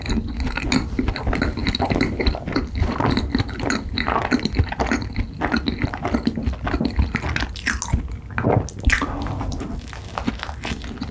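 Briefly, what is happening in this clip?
Close-miked eating: bites into and chewing of a soft, powdered-sugar strawberry chiffon donut with cream filling, full of small wet mouth clicks.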